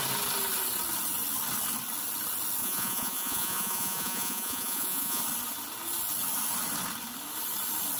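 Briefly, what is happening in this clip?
Portable angle grinder with an abrasive cut-off disc, rigged as a chop saw, switched on and cutting into a metal shaft that turns in its bearing.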